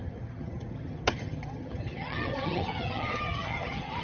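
A softball bat striking a pitched ball: one sharp crack about a second in. Spectators then cheer and yell in high voices as the hit goes into play.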